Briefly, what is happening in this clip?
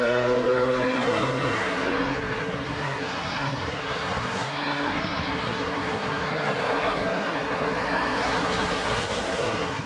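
Tuned Saab 9-3 Aero's engine pulling hard.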